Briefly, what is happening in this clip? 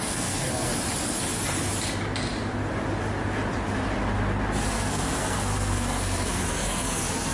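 Aerosol can of Sika underbody coating spraying in long hissing bursts.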